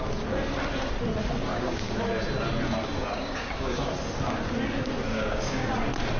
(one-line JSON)
{"title": "ESAD.CR, Caldas da Rainha - Walk: ESAD.CR---Casa Bernardo", "date": "2014-02-25 14:00:00", "description": "Walk from ESAD.CR to Casa Bernardo\nRecorded w/ Zoom H4n.", "latitude": "39.39", "longitude": "-9.14", "timezone": "Europe/Lisbon"}